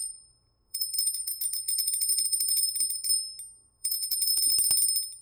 Sound effects > Objects / House appliances
BELLHand-Blue Snowball Microphone, CU Small, Metal, Philidelphia, Ringing Nicholas Judy TDC
A small metal 'Philidelphia' handbell ringing.
bell, Blue-brand, Blue-Snowball, hand, handbell, metal, ring, small